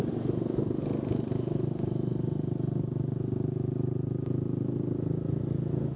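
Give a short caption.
Honda Vario 125 scooter's single-cylinder engine running steadily at cruising speed, with wind noise over the microphone.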